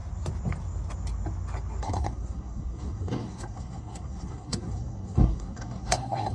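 Small plastic and metal clicks and knocks of hands working a headlight bulb and its retaining clip in the headlight housing, with a louder thump about five seconds in and a short clatter just after, over a steady low rumble.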